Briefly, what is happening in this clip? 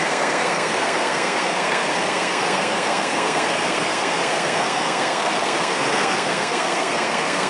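Shallow rocky stream flowing over stones: a steady rush of running water.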